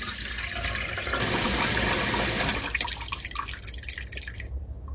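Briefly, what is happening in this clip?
Washing rice in a stainless steel bowl: tap water runs into the bowl while hands swish the grains.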